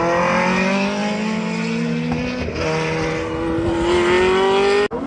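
Group C sports-prototype race car engine accelerating hard, its note climbing in pitch, dropping at an upshift about halfway through, then climbing again. About five seconds in the sound breaks off abruptly and an engine note falling in pitch follows.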